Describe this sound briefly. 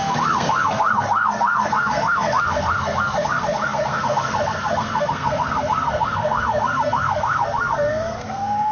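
MAN TGM fire engine's diesel running as it pulls out.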